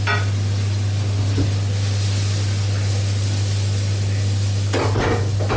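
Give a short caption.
Fish cakes sizzling as they fry in pans on a gas hob, a steady hiss over a low hum.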